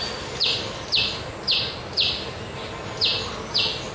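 Short high chirps from a small animal, repeated evenly about twice a second, each note sliding slightly down in pitch, over a faint steady outdoor hiss.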